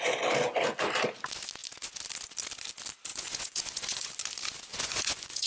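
A cardboard box being opened: a blade scraping through the packing tape, then cardboard flaps rubbing and plastic wrapping crackling as the contents are pulled out.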